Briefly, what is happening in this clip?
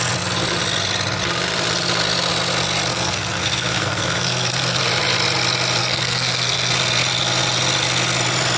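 Scroll saw running steadily with a low motor hum, its reciprocating blade cutting fretwork in 3/8-inch walnut.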